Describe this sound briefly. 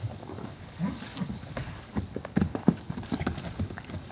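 Horses' hooves thudding irregularly on the forest floor as they move among the trees.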